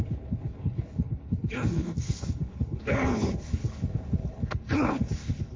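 Soundtrack heartbeat: a fast run of low heartbeat thuds throughout. Over it, a man gives heavy, ragged gasps of breath about two, three and five seconds in.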